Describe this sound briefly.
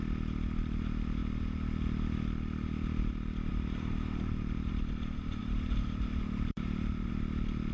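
Buell motorcycle engine running steadily at cruising speed, heard from on board the bike.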